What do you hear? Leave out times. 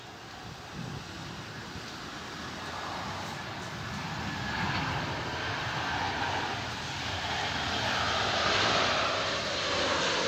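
Boeing 737-800 airliner on final approach to land, its CFM56-7B turbofans passing overhead.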